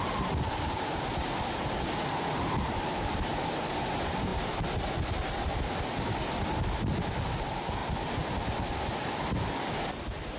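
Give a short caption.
Hurricane winds and driving rain rushing over the microphone.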